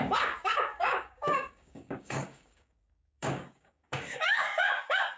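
Two women laughing hard in short, rapid bursts, with a lull about two and a half seconds in before the laughter picks up again.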